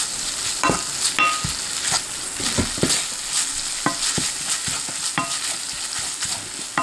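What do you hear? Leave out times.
Minced pork with chili powder in sesame oil sizzling in a nonstick frying pan while a wooden spoon stirs it, with sharp knocks and scrapes of the spoon against the pan.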